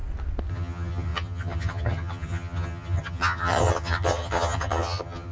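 Close-miked eating sounds: small clicks and rustles of gloved fingers picking through chili flakes, then a loud burst of biting and chewing on chili-coated food about three seconds in. A steady low hum runs underneath.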